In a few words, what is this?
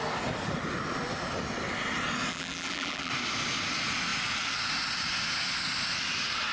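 model jet engine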